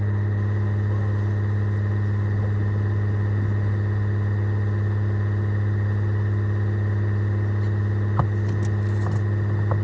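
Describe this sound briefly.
The 4x4 camper van's engine and rough dirt-road rumble as it crawls along.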